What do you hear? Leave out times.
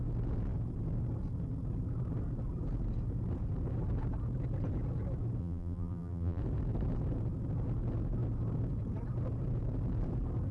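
Steady engine and road noise inside a moving Maruti Suzuki WagonR's cabin, a constant low hum under tyre rumble.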